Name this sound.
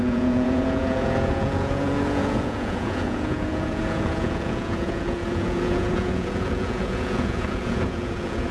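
car engine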